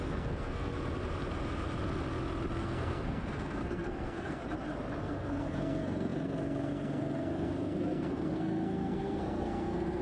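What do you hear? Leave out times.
Birel N35 go-kart's engine running hard, heard from on board.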